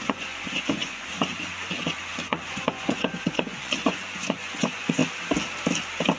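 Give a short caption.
Stone pestle (ulekan) pounding and grinding a chili and shrimp-paste (terasi) paste in a stone mortar (cobek).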